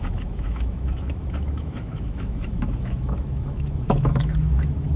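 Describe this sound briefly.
Close chewing and biting of a crispy chicken sandwich, with many small crunches and clicks, over a low steady hum.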